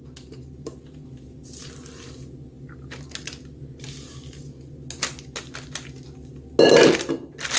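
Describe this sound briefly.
Silicone spatula pushing thick batter around a square cake tin lined with baking paper and scraping out a bowl: soft scrapes, paper crinkling and light clinks.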